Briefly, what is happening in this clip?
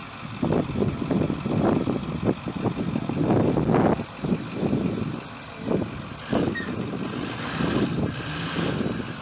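The 2009 Ford F350's 6.4L V8 turbo diesel engine running, its level rising and falling unevenly.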